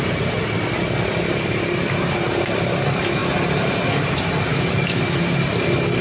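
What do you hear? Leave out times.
Steady low outdoor background rumble, with a faint steady high tone and a few sharp clicks.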